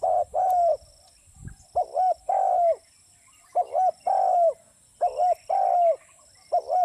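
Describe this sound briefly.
Spotted dove cooing: a few coos.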